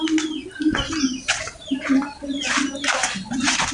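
A bird cooing softly and repeatedly in the background, broken by several sharp light clicks and knocks.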